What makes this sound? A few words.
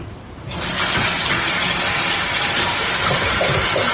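water tap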